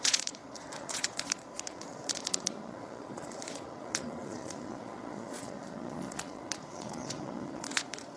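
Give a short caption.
Fabric being handled while it is measured and marked: soft rustling and scraping with small irregular clicks and ticks.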